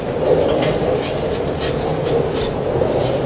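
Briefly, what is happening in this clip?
Rust and road grime being scrubbed by hand off a car's bare steel front wheel hub: quiet, uneven scratching and rubbing.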